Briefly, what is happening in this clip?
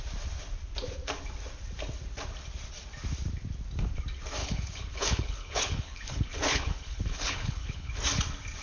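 Wet clothes being scrubbed by hand with a bar of soap on a wet floor.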